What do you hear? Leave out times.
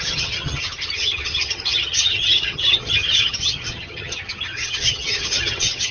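A flock of budgerigars chattering with a continuous mass of quick, high chirps.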